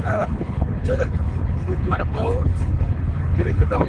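Steady low rumble of a passenger boat under way at sea, with short snatches of speech over it.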